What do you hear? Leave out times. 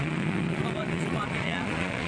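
Road traffic running past, mostly motorcycle and car engines, their pitch rising and falling as they speed up and pass.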